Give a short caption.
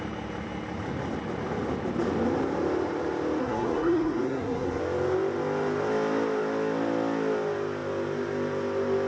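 Small-block V8 pulling truck running at full throttle while dragging a weight-transfer sled.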